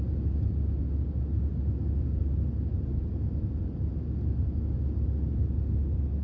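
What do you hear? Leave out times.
Airbus A320 cabin noise in flight, heard from a window seat over the wing: a steady, deep jet-engine and airflow rumble.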